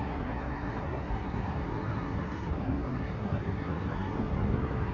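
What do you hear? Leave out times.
Road traffic passing on a wide road: cars driving by one after another, their tyre and engine noise swelling and fading.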